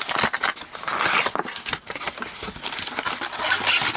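A cardboard trading-card box being unwrapped and opened by hand: the plastic wrapping crinkles and tears, and the cardboard flaps scrape and snap, making many quick clicks and crackles.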